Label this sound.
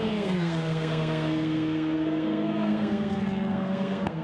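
race car engine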